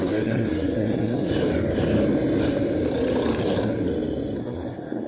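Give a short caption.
Loud, continuous creature roars from film-style prehistoric-monster footage.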